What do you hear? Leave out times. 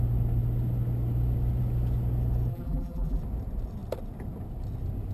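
Car driving on a narrow paved forest road, heard from inside the cabin: steady low road and tyre rumble, with the engine's hum coming and going.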